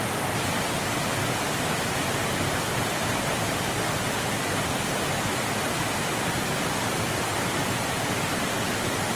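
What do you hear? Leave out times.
Waterfall: a steady, even rush of falling water, mostly hiss with little low rumble.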